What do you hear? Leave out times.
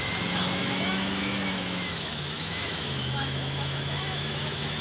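Diesel engine of a Mercedes-Benz OF-1519 BlueTec 5 city bus, heard from inside the cabin, pulling through the gears. Its note climbs, drops at each shift and climbs again, with a higher whine rising and falling alongside.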